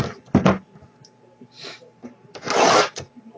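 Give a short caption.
A cardboard trading-card box handled and set down on a desk, with several knocks.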